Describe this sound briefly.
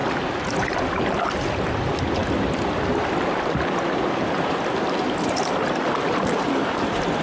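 Kayak paddling on a river: paddle blades dipping and splashing, with several brief sharper splashes over a steady wash of moving water.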